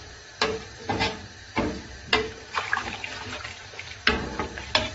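Wooden spatula stirring watery broth with chunks of chicken and vegetables in a large stainless steel pot: faint sloshing strokes with light taps, about one every half second.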